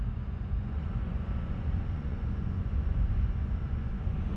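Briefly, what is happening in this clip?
2nd gen Dodge Ram Cummins diesel truck driving, heard from inside the cab: a low engine rumble with road noise that grows louder as the truck picks up speed.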